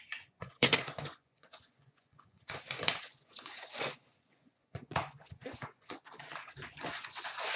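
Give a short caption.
13-14 Upper Deck Series 2 hockey card pack wrappers being torn open and crinkled in irregular crackling bursts, with cards shuffled between them.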